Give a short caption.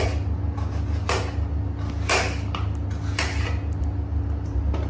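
Kitchen knife cutting watermelon wedges on a ceramic plate.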